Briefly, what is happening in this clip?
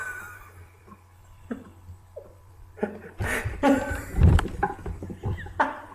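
A man laughing in bursts.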